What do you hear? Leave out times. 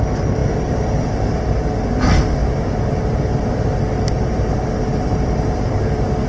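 Intercity coach bus engine running, heard from inside the front of the cabin: a steady low hum.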